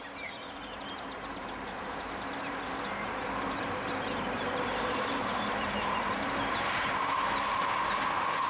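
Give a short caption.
Two trains rolling past one after the other.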